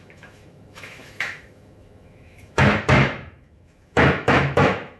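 Nails being driven into a plywood speaker cabinet: two sharp wooden knocks a little over halfway in, then four more in quick succession near the end.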